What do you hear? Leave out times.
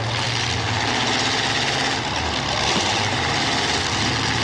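Race car engines running together in a feature race, a steady, dense blend of engine noise with no single car standing out.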